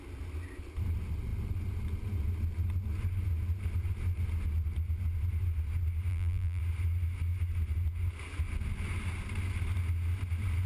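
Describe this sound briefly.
Street luge rolling down an asphalt road, heard from a camera mounted on the rider: wind rushing over the microphone and the wheels rumbling on the road surface.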